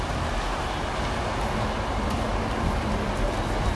overpass in brussels